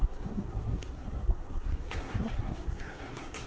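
Low steady rumble of room noise, with a few small knocks and some short hissing rustles in the second half.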